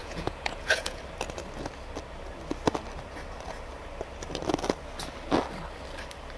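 Pringles potato crisps crunched and chewed, a few scattered irregular crunches and clicks over a low steady hum.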